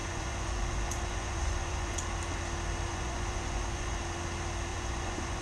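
Steady hum of running air-handling unit fans, with a constant mid-pitched tone and a low rumble underneath.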